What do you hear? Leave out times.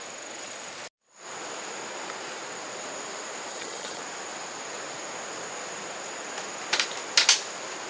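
Steady outdoor hiss with a thin, continuous high insect-like tone.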